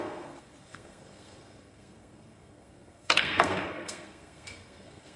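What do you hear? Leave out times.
Snooker shots.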